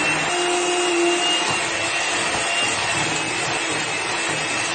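Moulinex Supermix 150 electric hand mixer running steadily, its beaters whipping ghee and sugar in a plastic bowl, with a steady high motor whine. The fat and sugar are being creamed hard until the mixture turns pale.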